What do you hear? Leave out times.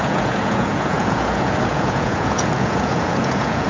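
Steady rain falling, an even hiss with an occasional faint tick of a drop.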